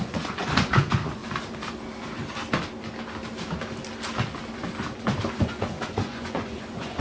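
Llewellin setter puppies' claws clicking and scrabbling on a tile floor in irregular bursts as they scamper and play, over a steady low hum.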